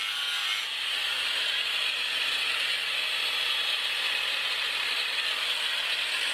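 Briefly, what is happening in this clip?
Makita XAG12 36V (2×18V) cordless 7-inch angle grinder with a grinding wheel, grinding a rusty steel I-beam: a continuous high motor whine mixed with the rasp of the disc on the steel.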